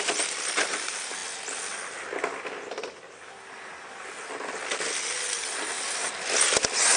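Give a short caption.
HPI Sprint 2 RC drift car with a brushless motor, its drivetrain whirring and its drift tyres scrubbing and sliding on asphalt.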